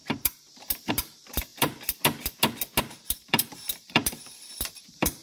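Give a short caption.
Hand-squeezed pipe cutter working its blade through a clear braided vinyl hose.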